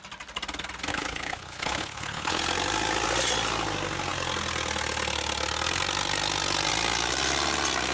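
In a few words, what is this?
tractor engine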